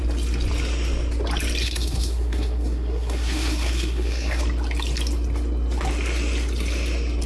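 Chicken broth poured from a ladle into a plastic strainer over a blender jar, dripping and trickling through, with a few light taps scattered through. A steady low hum runs underneath.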